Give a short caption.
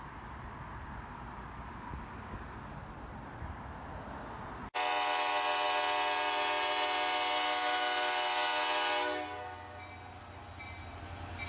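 Commuter train's multi-chime air horn sounding the grade-crossing signal: two long blasts, a short one and a final long one, as the train approaches and passes. Before the horn there is a low rumble, and after it the train running past on the rails.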